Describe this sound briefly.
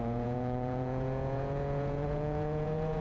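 Triumph Street Triple 675's inline three-cylinder engine, with an aftermarket SC-Project exhaust, pulling under way. Its pitch climbs and drops sharply several times as it shifts up through the gears.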